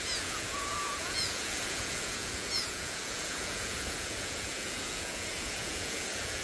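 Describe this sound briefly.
Small Gulf of Mexico waves washing on the shore, a steady hiss of surf.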